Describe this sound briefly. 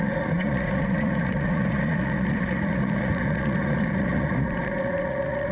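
Race car engine heard from inside the stripped cockpit under hard acceleration.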